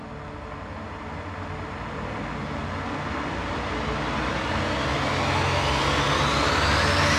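Soundtrack riser effect: a low rumble under a swelling whoosh that climbs steadily in pitch and grows steadily louder, building toward a hit.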